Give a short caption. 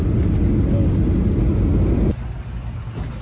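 Jet airliner engine noise heard inside the cabin from a window seat beside the engine.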